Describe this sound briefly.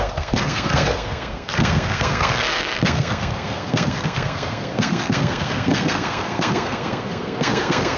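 Fireworks going off in quick succession.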